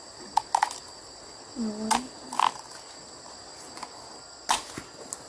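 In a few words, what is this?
knock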